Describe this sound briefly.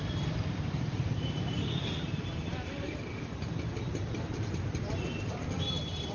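Busy street noise.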